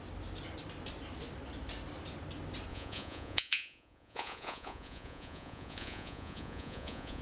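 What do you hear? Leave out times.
A dog's claws clicking and tapping on a tiled floor as it moves about, with a few louder sharp knocks.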